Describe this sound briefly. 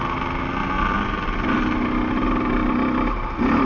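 Suzuki RM85 85cc two-stroke motocross engine running at low speed.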